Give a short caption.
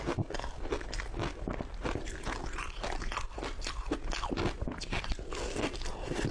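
Shaved ice and frozen fruit ice being bitten and chewed close to the microphone.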